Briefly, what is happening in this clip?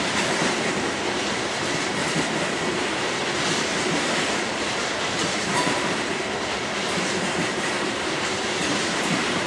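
Loaded coal hopper cars of a freight train rolling past: steady wheel-on-rail noise with faint repeated clicks.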